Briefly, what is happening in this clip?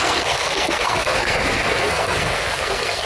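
Steady hiss of wind-driven horizontal rain.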